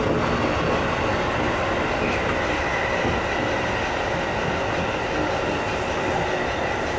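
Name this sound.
train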